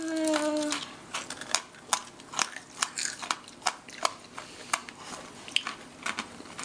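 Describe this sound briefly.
Crunchy Pepero biscuit sticks, almond and choco-cookie, being bitten and chewed close to the microphone.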